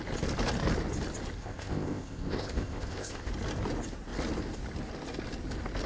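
Mountain bike being ridden on a dirt trail: a steady rumble of tyres with many small clicks and rattles.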